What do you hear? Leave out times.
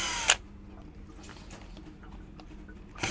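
Cordless drill with a Phillips bit spinning in short runs, backing screws out of the plastic pump head of a 12 V diaphragm sprayer pump.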